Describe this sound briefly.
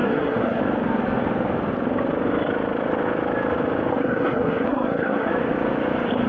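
Yamaha 700 ATV's single-cylinder engine running steadily as it rides along a dirt trail, its drone shifting slightly in pitch with the throttle.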